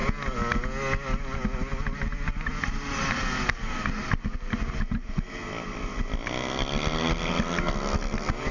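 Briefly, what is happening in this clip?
Dirt bike engine racing hard, heard from on the bike, its pitch repeatedly climbing as the throttle opens and falling as it shuts off.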